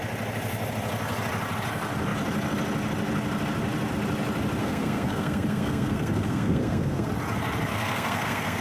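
Heavy truck's diesel engine idling, a steady low hum heard from inside the cab.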